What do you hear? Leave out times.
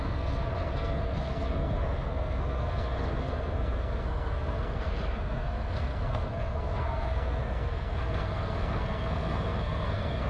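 A moving vehicle's steady running noise, heard from a camera mounted on the vehicle: an even drone with heavy low rumble that stays level throughout.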